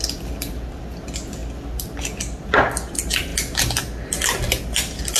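Small clicks and crinkles from a plastic winged-eyeliner-and-stamp pen and its packaging being handled. They are sparse at first and come thicker in the second half.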